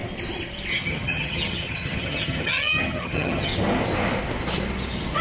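Domestic cat meowing twice: a longer call that rises and falls about halfway through, then a shorter one near the end, with a few light taps in between.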